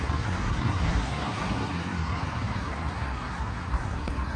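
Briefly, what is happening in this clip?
Wind buffeting the microphone outdoors on a very windy day: an uneven low rumble under a steady hiss.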